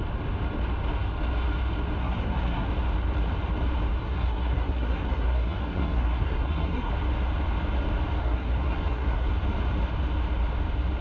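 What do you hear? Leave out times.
Motorcycle engine running steadily while being ridden, over a heavy, even low rumble.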